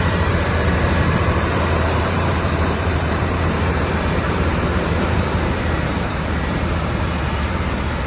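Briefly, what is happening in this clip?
Heavy diesel engines of a bulldozer and dump truck running steadily at work.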